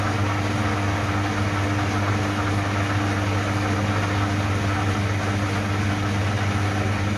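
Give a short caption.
Samsung front-loading washing machine draining: the drain pump hums steadily under the sound of rushing water.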